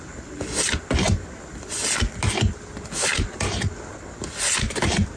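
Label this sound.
trading cards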